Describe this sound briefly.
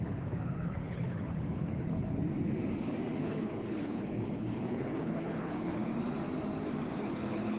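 Cars doing donuts on concrete: engines revving hard and tyres spinning, loud.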